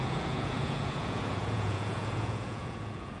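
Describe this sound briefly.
Guideway bus engine running as the bus drives, with road noise.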